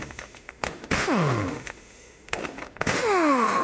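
Pneumatic impact wrench spinning 19 mm axle flange bolts out of the rear hub in short bursts, about a second in and again near the end. After each burst its air motor whines down in pitch. Sharp clicks fall between the bursts.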